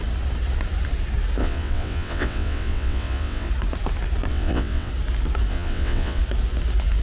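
Rain dripping in a forest: water drops falling from the leaves make sharp, irregular taps, a double tap a little before halfway the loudest, over a steady low rumble.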